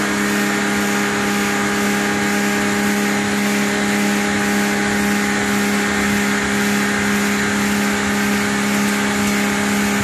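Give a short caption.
Takara Europa high-pressure washer running steadily under load: a constant motor-and-pump hum under the hiss of the fan jet spraying onto concrete, blasting algae off the slab.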